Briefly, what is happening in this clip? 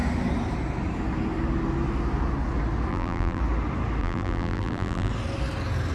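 Steady road traffic passing: cars and other motor vehicles making an even rumble, with single vehicles swelling now and then as they go by.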